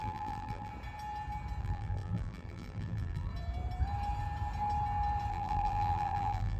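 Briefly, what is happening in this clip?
Steam train whistle blowing long blasts at a single pitch, each rising a little as it sounds, the kind blown for a grade crossing.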